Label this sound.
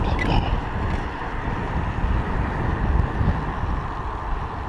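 wind noise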